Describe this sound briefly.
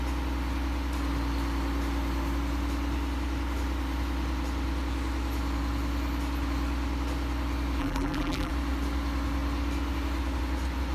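Mack Superliner log truck's diesel engine running steadily at idle through loud exhaust pipes, with a deep, unchanging drone.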